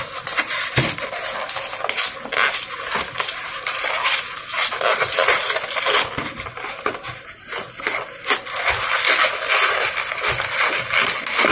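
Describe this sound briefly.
A cardboard frozen-meal box being torn open and handled.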